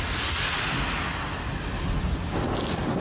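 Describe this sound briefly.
Heavy storm downpour: dense rain with gusting wind, broken by frequent short low thumps and swelling whooshes.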